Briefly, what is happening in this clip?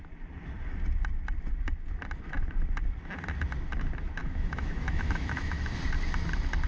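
Downhill mountain bike ridden fast down a dirt trail, heard from a camera on the bike or rider: wind buffets the microphone with a heavy rumble, under a constant rattle and clatter of chain and frame over the bumps.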